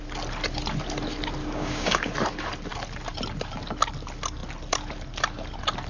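A golden retriever chewing a peanut butter and jelly sandwich: irregular wet smacking and clicking of its jaws and tongue.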